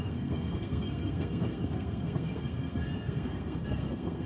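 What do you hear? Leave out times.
Small excursion train rolling along the track, heard from aboard an open-bench passenger car: a steady rumble of wheels on rails.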